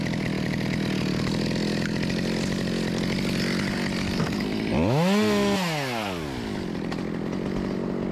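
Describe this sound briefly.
Top-handle chainsaw revving and cutting.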